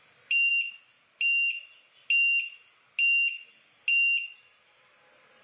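Matek lost-model beeper's buzzer sounding five short, high-pitched beeps a little under a second apart. This is its low-voltage alarm: the supply has dropped just below the 11.1 V threshold for a 3-cell battery.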